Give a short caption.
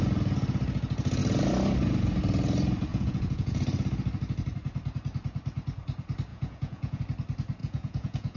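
Large Honda scooter's engine idling with a rapid, even pulse.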